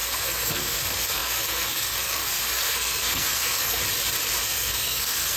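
Ground beef and dry Rice-A-Roni sizzling in a pot as the rice toasts in the meat's remaining grease, stirred with a spatula. A steady hiss with a couple of faint knocks.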